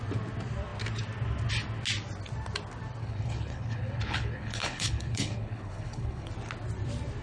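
Origami paper being handled and folded by hand: faint rustling with a few sharp paper clicks and taps, the loudest about one and a half seconds in and a quick cluster around four and a half seconds in, over a steady low hum.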